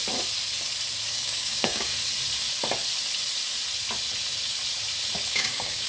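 Fish steaks frying in hot oil in a steel wok, a steady sizzling hiss, with a metal spatula giving short taps and scrapes against the pan about once a second.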